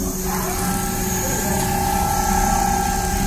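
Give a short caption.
Richpeace CNC rotary-head sewing machine stitching a duvet.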